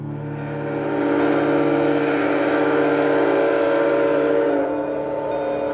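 Steam whistle of Canadian Pacific 4-6-4 Hudson locomotive 2816, sounding one long blast of several notes together over a hiss of steam. It eases slightly in level about four and a half seconds in.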